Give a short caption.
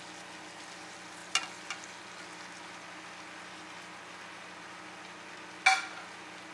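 Chicken pieces sizzling steadily in a frying pan.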